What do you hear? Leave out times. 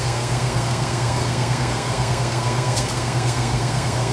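Steady low mechanical hum of running machinery, with a few faint clicks.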